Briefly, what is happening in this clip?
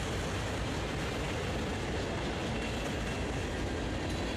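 Freight train cars rolling past close by: steel wheels rumbling and clacking on the rails, loud and steady.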